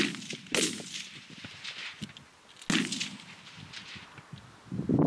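Rifle shots on an open range: four sharp cracks, each with a short echo. Two come about half a second apart at the start, one about three seconds in and one near the end.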